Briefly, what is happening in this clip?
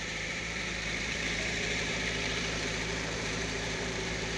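Generator set engine running at a steady speed, a constant low hum with a hiss over it, supplying the power for the sound system.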